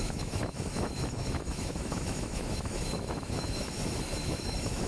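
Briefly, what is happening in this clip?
The Boeing 737's jet engines run steadily at taxi power: a continuous rumbling roar with thin, steady high-pitched whining tones on top.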